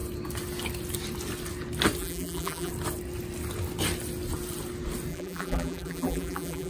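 Hands working wet, crumbly corn masa mixed with curds and melted lard in a plastic bowl: soft wet squelching and crumbling, with a few faint clicks, over a faint steady hum.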